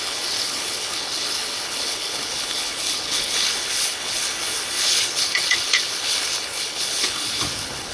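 Bacon sizzling in a cast-iron frying pan over an open fire, a steady high hiss. Metal tongs clink against the pan three times in quick succession a little past halfway.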